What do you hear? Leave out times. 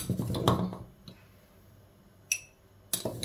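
Kitchen handling sounds during cake preparation: a string of sharp knocks and clinks as eggs are cracked into a wooden bowl and glass storage jars and a measuring glass are lifted and set down on the countertop, with a few short scrapes between them.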